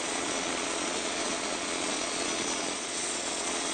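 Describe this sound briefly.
Portable bandsaw mill's Honda gas engine running under load as the band blade saws through a black cherry cant, a steady engine and cutting sound.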